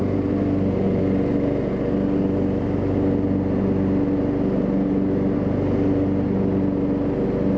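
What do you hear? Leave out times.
Craftsman riding mower's 15.5 hp Kohler Command single-cylinder engine running steadily as the mower is driven along.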